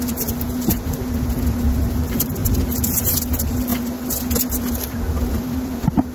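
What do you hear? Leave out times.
Small clicks and rustles of wires and a hand crimping tool being handled during electrical wiring.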